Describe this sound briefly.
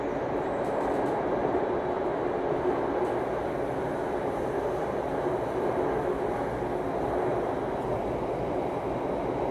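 Singapore MRT Circle Line train running through a tunnel, heard from inside the carriage: a steady running noise of wheels on rail, swelling and easing slightly a few times.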